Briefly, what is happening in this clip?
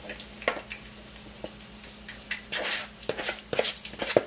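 A spoon clicking and scraping in a bowl of urad dal batter as batter is dropped into a pan of hot oil where vadas are frying, over a faint sizzle. About a dozen scattered clicks and taps.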